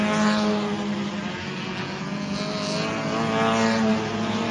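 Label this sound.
race car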